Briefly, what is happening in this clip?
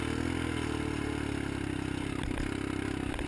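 ATV engine running under the rider, heard from a camera mounted on the machine.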